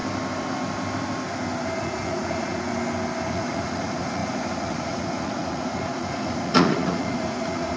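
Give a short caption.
Concrete pump truck's engine and hydraulics running steadily while the boom is moved.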